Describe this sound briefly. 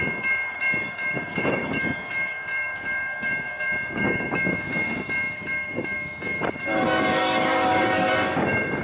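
Level-crossing warning bell ringing steadily while wind gusts buffet the microphone.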